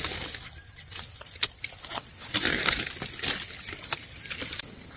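An insect trilling steadily at a high pitch, with scattered faint clicks and rustles from close by.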